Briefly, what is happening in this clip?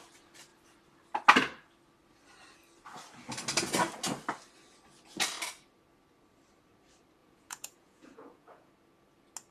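Typing on a computer keyboard.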